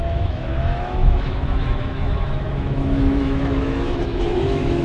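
Several Sports Sedan race car engines at high revs driving past, a rising engine note in the first second, then steady notes over a low rumble.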